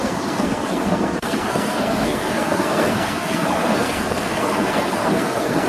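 Steady rushing noise of a lathe spinning a wooden bowl while a gas blowtorch flame plays on the wood. It breaks off for an instant about a second in.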